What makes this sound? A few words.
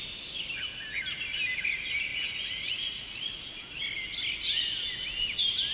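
songbirds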